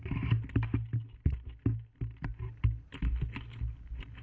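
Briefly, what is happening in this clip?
Low rumble of wind and motion on a vehicle-mounted action camera's microphone.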